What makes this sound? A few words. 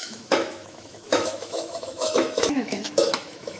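frying meat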